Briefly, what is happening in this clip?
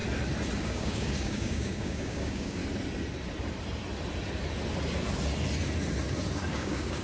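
Freight cars rolling past on steel rails: a steady, loud rumble and rattle of wheels and car bodies.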